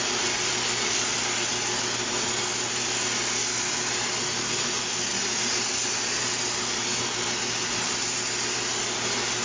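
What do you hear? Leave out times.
Hose-fed HVLP spray gun running, a steady rush of air as rubber dip is sprayed, with the faint hum of its air supply underneath.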